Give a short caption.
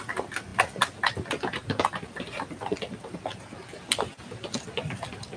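Footsteps of several people in hard-soled shoes walking on concrete paving.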